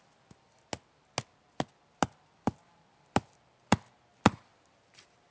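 A short wooden log used as a mallet knocks a tent peg into the ground, eight sharp strikes at about two a second.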